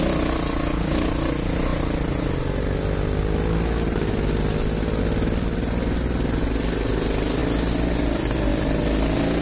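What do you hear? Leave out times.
Trial motorcycle engine running at low revs on a trail climb, its pitch rising and falling with the throttle, over a steady hiss.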